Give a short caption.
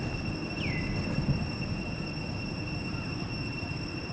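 Forest ambience dominated by a steady high-pitched insect drone.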